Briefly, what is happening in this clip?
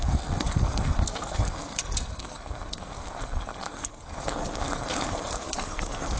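Thick prawn and potato curry bubbling at a boil in a metal kadai.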